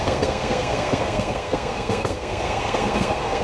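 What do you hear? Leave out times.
The Sóller railway's narrow-gauge electric train running along the track, heard from the last carriage: a steady loud rumble of wheels on rail with frequent clicks, knocks and rattling of the carriage over the rail joints.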